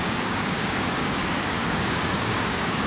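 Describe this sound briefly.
Fast mountain river rushing over rocks in whitewater rapids: a steady, unbroken rush of water noise.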